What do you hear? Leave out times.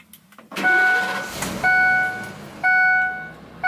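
A few clicks.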